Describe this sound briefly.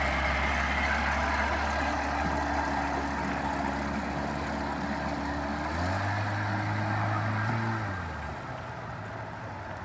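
A 35 hp outboard motor pushes a small jon boat at a steady speed.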